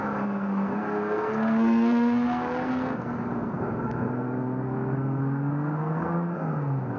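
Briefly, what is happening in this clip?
Banger racing car's engine heard from inside its cabin, revving up and falling back again and again as the driver accelerates and lifts.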